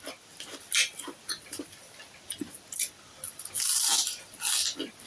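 A person eating: chewing and small crunching mouth sounds, then noodles slurped in, the longest and loudest slurp about three and a half seconds in and two shorter ones after it.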